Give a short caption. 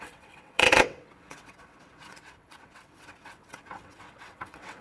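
Metal carabiners clinking and clicking as gloved hands handle them and clip them to a rock anchor, with rustling of clothing and gear.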